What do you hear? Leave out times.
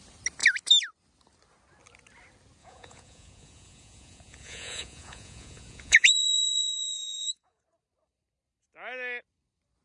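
Whistled commands to a working sheepdog.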